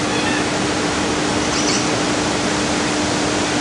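Steady background hiss with a constant low hum, and a brief high-pitched squeak about two seconds in.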